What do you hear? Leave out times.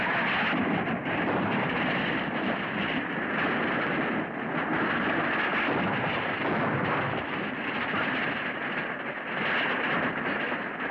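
Horses galloping and a horse-drawn wagon rattling at speed: a dense, continuous clatter of hooves and wheels with irregular sharp knocks, heard through an early-sound-era film track.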